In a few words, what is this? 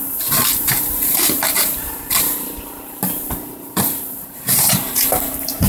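snow shovel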